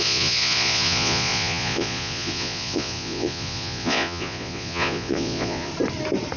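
Num banh chhev (Khmer crispy crêpe) batter ladled into a hot wok: a loud sizzling hiss starts at once and fades over about two seconds, then the thin crêpe fries with scattered crackling pops.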